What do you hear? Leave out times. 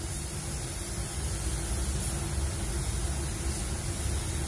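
Gravity-feed paint spray gun hissing as it sprays basecoat onto a bumper, the hiss cutting out briefly several times as the trigger is let off. A steady low rumble from the spray booth's ventilation runs underneath.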